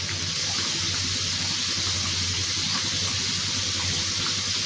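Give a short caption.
Sattu-stuffed litti deep-frying in hot oil in a kadhai: a steady sizzling hiss with small crackles.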